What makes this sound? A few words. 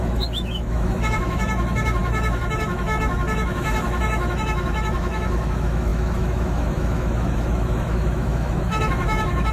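car horn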